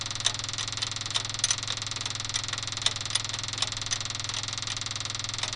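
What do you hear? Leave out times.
Ford 6.9 IDI V8 diesel idling with steady clatter and sharp ticking while its injector lines are cracked loose to bleed air after an injection pump replacement.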